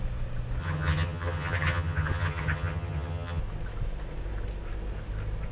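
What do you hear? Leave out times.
Ford Ranger FX4 Max pickup driving over a rough gravel road: a steady low rumble of engine and road.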